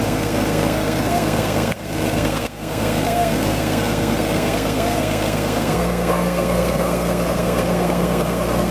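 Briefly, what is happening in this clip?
Engine of the Caterpillar lifting machine running steadily while it holds a bucket with two workers and a hoisted wind-turbine nacelle.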